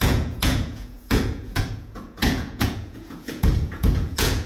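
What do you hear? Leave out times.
Tile being tapped into place with a mallet.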